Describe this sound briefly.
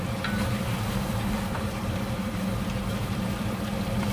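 Two wooden spatulas stirring and tossing chicken feet in a pot.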